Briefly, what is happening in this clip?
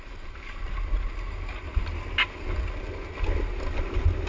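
Street luge rolling down an asphalt road, heard from a camera mounted on the rider: wind rushing over the microphone and the wheels rumbling on the road surface.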